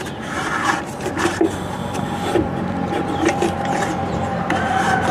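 Small two-stroke engine of an Echo PB-265L backpack blower being turned over slowly by hand: a few light clicks and rubs, the sharpest about a second in, over a steady faint hum. The engine turns over very easily, which the owner puts down to a worn-out piston ring letting fuel past.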